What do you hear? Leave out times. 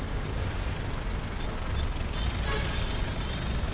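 Street traffic on a busy city road: a steady low rumble from the engines and tyres of passing buses, vans, jeepneys and motorcycles.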